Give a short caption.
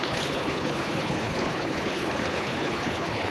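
River water running steadily over rocks.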